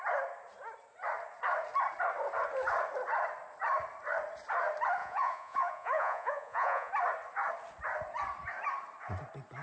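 Laika hunting dogs barking rapidly and without let-up, about three barks a second, thin-sounding with no low end: bay barking at game they have treed.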